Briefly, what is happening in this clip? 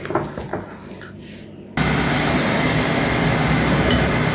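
Wooden chopsticks stirring thick bread batter in a glass mixing bowl, with soft squelching and a few sharp clicks against the glass.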